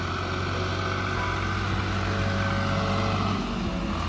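Swaraj 855 FE tractor's diesel engine running steadily as it pulls away with a trailer. The engine note breaks off briefly about three and a half seconds in, then carries on.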